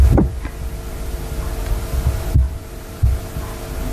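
A steady faint hum with three dull low thumps, the first and strongest about half a second in.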